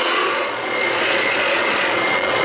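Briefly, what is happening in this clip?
Wood being turned on a small motor-driven lathe: a hand-held chisel scraping steadily against a spinning wooden disc, a continuous rasping cut with a faint steady tone from the running motor.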